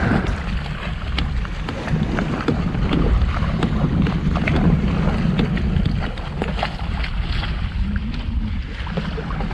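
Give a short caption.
Wind buffeting the microphone over the wash of water along a wooden sailboat's hull while under sail, with scattered light clicks throughout.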